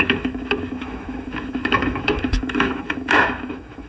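Steel pry tool scraping and clicking against an RV furnace's combustion wheel and motor shaft as the wheel is levered off, stuck where its set screw binds on the shaft. There are many small scrapes and one sharp knock about three seconds in.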